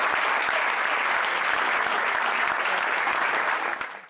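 Audience applauding, a dense patter of many hands clapping that fades out and drops to silence about four seconds in.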